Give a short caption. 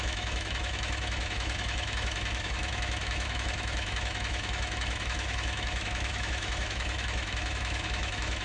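Narrowboat diesel engine running steadily with an even, low-pitched chug.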